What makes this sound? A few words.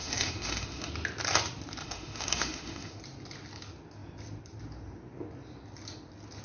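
wrapper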